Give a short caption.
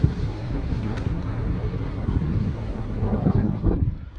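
Wind buffeting the microphone of a camera riding on a mountain bike descending a rough dirt singletrack, with frequent rattles and knocks from the bike over roots and stones.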